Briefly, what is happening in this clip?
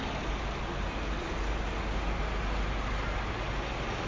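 Street traffic standing and creeping along, with the engines of cars and a large articulated lorry running close by: a steady low rumble with a wash of general road noise.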